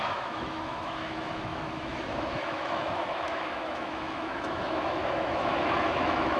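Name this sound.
jet airliner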